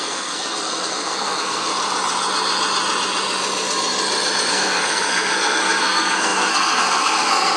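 Factory-fitted ESU DCC sound of a Cavalex Class 56 model locomotive: a recorded Class 56 diesel engine running, played through the model's small onboard speaker. It grows louder for most of the clip as the model approaches, then eases slightly near the end.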